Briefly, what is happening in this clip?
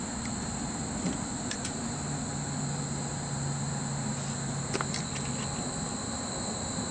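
Insects trilling steadily over a low, even rumble.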